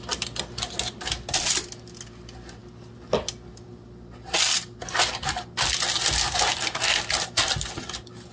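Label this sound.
aluminium foil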